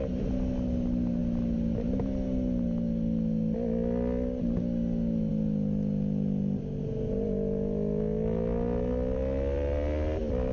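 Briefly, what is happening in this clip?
Yamaha R3's parallel-twin engine ridden hard, its note climbing under throttle and dropping sharply at each gear change, with a few quick swoops and jumps in revs, over a steady low wind rumble.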